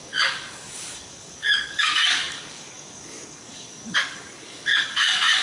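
Parrot giving short, harsh squawks, some single and some in quick runs of two or three.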